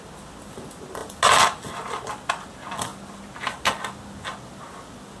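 A small metal keychain chain clinking as it is handled and fitted back onto a mini puzzle cube. The loudest part is a short rattle about one and a half seconds in, followed by several light clicks and taps.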